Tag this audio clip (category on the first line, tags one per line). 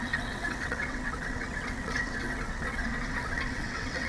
Soundscapes > Nature
modified-soundscape
nature
raspberry-pi
weather-data